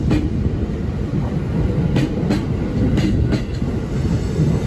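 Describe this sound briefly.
An EF64 electric locomotive hauling a train of 205-series electric cars passes through the station at low speed.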